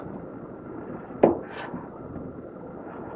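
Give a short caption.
A kitchen knife cutting through a pressed loaf of bread, ham and cheese, with three sharp knocks of the blade on a wooden cutting board.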